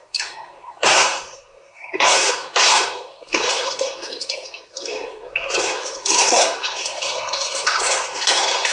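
Wooden spoon stirring chicken broth into a roux with onion, celery and bell pepper in a pot: liquid sloshing in irregular strokes, with a few sharper clicks of the spoon against the pot.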